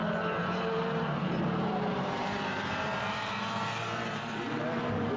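Several budget tuner-class race cars running hard around a short oval track, their engines overlapping at high revs. The pitches rise and fall as the cars pass and change speed.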